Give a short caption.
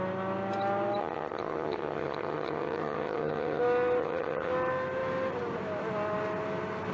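Car engine heard from inside the cabin, pulling under steady acceleration.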